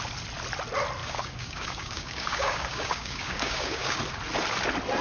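Footsteps wading through floodwater over pavement, an irregular run of splashes as feet kick through the water.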